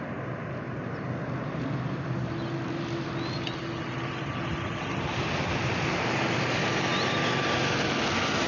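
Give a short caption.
Jet airliner noise from an Airbus A380 on final approach: a steady roar that swells and fades gently.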